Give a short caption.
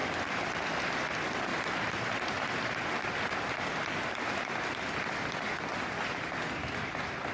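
An audience applauding, with one person clapping close by.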